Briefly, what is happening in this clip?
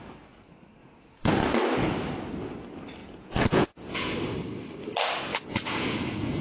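A 1.5-inch, 88-shot consumer fireworks cake firing.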